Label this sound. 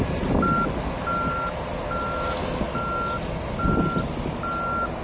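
reversing alarm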